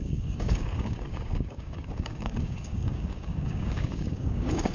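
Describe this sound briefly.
Mountain bike riding fast down a rough dirt trail: wind buffeting the camera microphone in a steady low rumble, with frequent knocks and rattles from the bike over the bumps.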